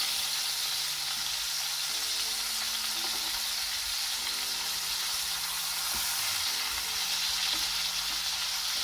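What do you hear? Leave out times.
Sirloin steak sizzling steadily in hot rendered smoked-lard fat in a frying pan.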